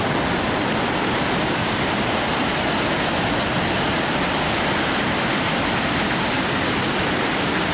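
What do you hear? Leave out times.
A large river waterfall in heavy flow: a loud, steady, even rush of falling water with no break or change.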